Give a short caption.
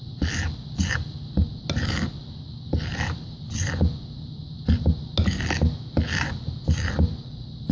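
Metal utensil stirring dry flour mixture in a ceramic bowl.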